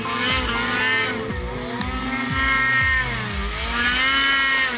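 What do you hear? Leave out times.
Ski-Doo E-TEC two-stroke snowmobile engine running under throttle, its pitch rising and falling several times as the rider works the throttle.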